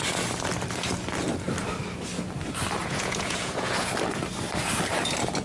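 Soft rustling of a fabric containment envelope as its Velcro-lined top is pressed onto a tubular frame, with scattered light taps and handling noises over a faint steady hum.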